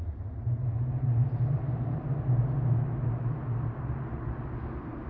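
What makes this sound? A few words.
car exhaust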